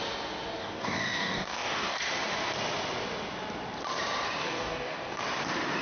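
Badminton rally: a racket strikes the shuttlecock three times, about a second in, near four seconds and again just after five, each a sharp crack ringing in a large hall. Short squeaks of court shoes on the floor come between the hits.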